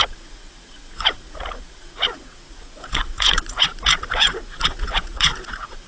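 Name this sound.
underwater camera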